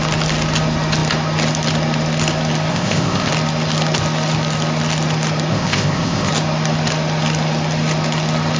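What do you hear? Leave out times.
Clear cellophane cookie bags crinkling and rustling in the hands as wrapped chocolate cookies are picked up and set down, with several sharp crackles, over a steady low hum.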